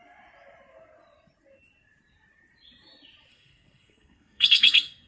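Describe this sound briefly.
Ruby-throated bulbul (kutilang emas) giving two short bursts of quick, clear whistled notes.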